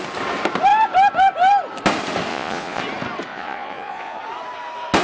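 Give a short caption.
Aerial fireworks bursting overhead: many sharp bangs in quick, irregular succession.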